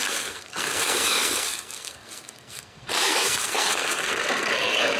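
Vintage Tamiya Blackfoot RC truck driving over dry leaves and dirt, its tyres crunching through the leaves, with the electric motor and gears running. The gears are clicking, which the owner puts down to the motor's pinion gear missing the gear a little.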